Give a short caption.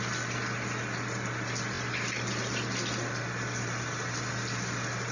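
Handheld shower head spraying water as a dog is rinsed in a bathtub: a steady rush of water over a steady low hum.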